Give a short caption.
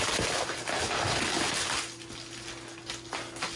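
A yellow padded paper mailer being torn open and handled.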